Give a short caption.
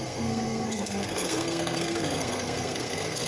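Bench drill press motor running steadily while its bit bores holes into a grey block cut from an old washboard.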